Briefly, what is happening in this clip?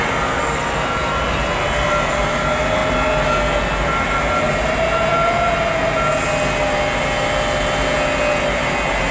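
Gottwald HMC 5506 mobile harbour crane running steadily as it hoists and slews a ship's hatch cover.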